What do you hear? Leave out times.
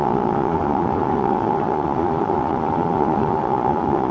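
Thunder rolling on after a crack, a long low rumble that slowly fades, over steady rain.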